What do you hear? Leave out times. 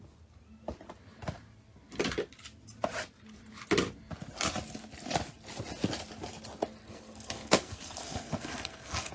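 A cardboard trading-card mega box being torn open by hand and its foil-wrapped packs pulled out: scattered handling clicks and taps.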